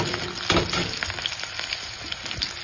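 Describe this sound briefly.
Sliced red onions sizzling in hot oil in a metal kadai, a steady hiss.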